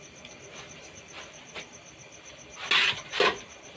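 Crickets chirping in a steady, fast pulsing trill, with two loud short noises about three seconds in, half a second apart.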